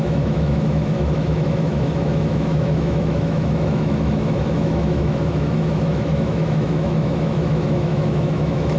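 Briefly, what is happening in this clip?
Turboprop airliner's engines and propellers running at a steady, even pitch, heard from inside the cabin during the rollout and taxi after landing.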